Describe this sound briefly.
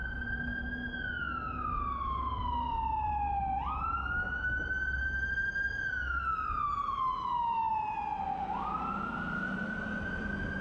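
Emergency vehicle siren wailing.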